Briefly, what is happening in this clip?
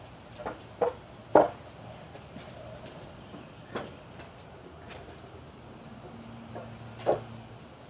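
Lengths of 2x8 pine lumber being set down against each other on a concrete driveway: a series of wooden knocks and clatters.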